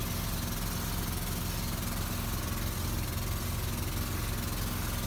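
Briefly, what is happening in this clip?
Outrigger boat's engine running steadily as the boat travels over open sea.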